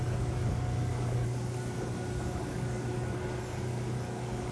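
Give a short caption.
Honda 250 hp four-stroke V6 outboard running steadily at cruising speed, with water rushing along the hull and wake.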